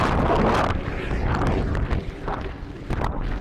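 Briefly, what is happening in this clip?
Rushing roar of a giant breaking wave's whitewater, loud and steady, with wind buffeting the microphone.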